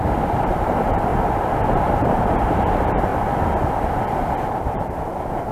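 Steady wind noise from the airflow rushing over the camera microphone of a paraglider in flight, a low, even rumble without clear pitch.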